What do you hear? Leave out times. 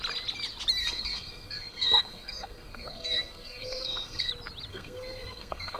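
A chorus of several birds singing and calling: quick high chirps, slurred notes and trills over a series of short, repeated low calls.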